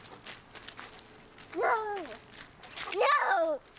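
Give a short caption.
A young child's wordless cries.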